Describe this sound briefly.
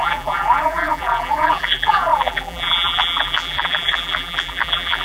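A person's voice rising and falling in pitch with no clear words.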